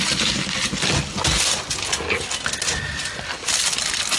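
Light handling noises: a few short crinkles and knocks from the foil-wrapped board on the spin turntable, held in gloved hands, over a quiet background.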